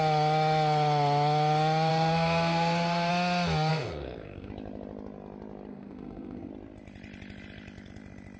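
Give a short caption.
Stihl 500i fuel-injected two-stroke chainsaw running at full throttle, cutting through a large white oak log, its engine pitch rising briefly several times.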